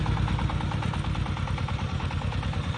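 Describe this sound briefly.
Công nông farm truck's single-cylinder diesel engine running steadily, with a rapid even chugging beat, as the truck pulls away.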